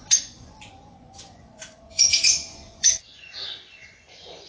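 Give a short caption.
Caged lovebirds chirping: a run of short, high-pitched chirps.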